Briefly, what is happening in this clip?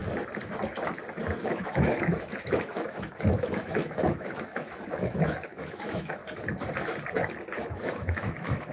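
Alabai (Central Asian Shepherd) puppy eating from a bowl: an irregular run of wet chewing and slurping smacks.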